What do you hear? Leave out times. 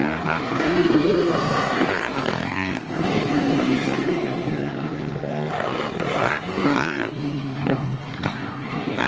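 Motocross dirt bike engine running on a dirt track, revving up and down repeatedly as the throttle opens and closes through the ride.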